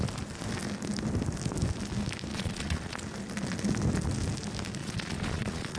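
Clear plastic wrap being squeezed and rubbed right at the microphone, ASMR-style: a dense, continuous crinkling crackle full of sharp little clicks.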